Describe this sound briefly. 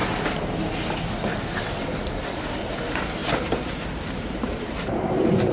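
Scattered knocks, scrapes and gravel crunching as a heat pump's outdoor unit is pushed into place on its plastic pad and levelled on its riser feet.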